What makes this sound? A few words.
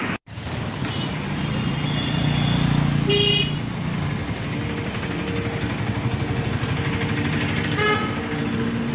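traffic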